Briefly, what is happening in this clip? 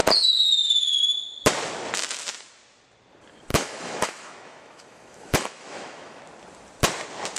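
Aerial fireworks bursting.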